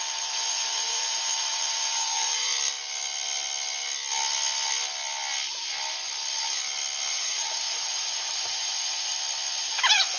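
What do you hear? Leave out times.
Grizzly mini mill running with a flycutter held in a 3D-printed PLA MT3 collet, facing aluminum.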